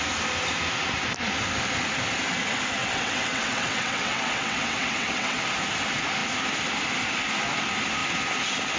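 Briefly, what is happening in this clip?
Steady drone of a parked Marcopolo coach idling at the bay, engine and air-conditioning running, with a faint even hum in it.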